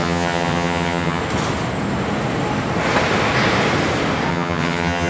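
Truck assembly-line machinery and conveyors carrying pickup cab bodies, running with a steady rumbling clatter. A sudden hiss comes at the start, and another runs for a couple of seconds about halfway through.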